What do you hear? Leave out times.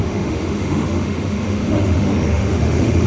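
Ribbon blender powder mixer running, its electric motor, belt and gear drive turning the ribbon agitator with a steady low mechanical hum.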